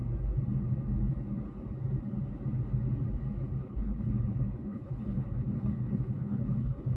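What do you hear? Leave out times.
Low, steady rumble of city road traffic heard through a closed window, the higher sounds muffled.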